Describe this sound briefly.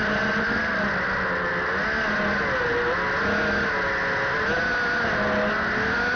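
FPV quadcopter's electric motors and propellers whining loudly.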